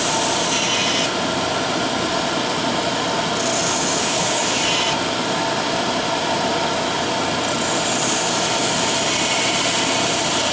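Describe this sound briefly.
Belt grinder starting up and running with a steady motor hum.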